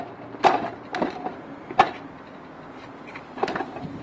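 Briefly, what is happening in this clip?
Wing Chun wooden dummy being struck by forearms and hands.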